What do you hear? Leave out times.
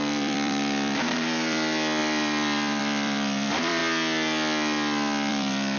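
Ducati 1299 Superleggera's 1285 cc V-twin running under load on a chassis dyno, driving the rear wheel on the roller during a break-in run.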